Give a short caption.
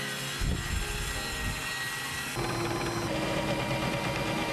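Cordless drill boring into a wooden board, running steadily at speed.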